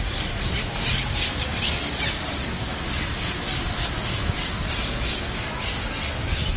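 Outdoor pedestrian-street ambience: a steady low rumble with short high squawks repeating irregularly, about every half second.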